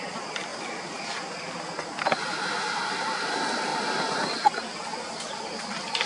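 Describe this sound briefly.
Bamboo clatter as golden langurs climb through a bamboo thicket: a few sharp clicks and rustles of stems and dry leaves.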